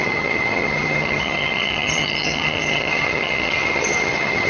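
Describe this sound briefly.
Tropical forest ambience: insects droning steadily at two high pitches, with several short, high bird chirps.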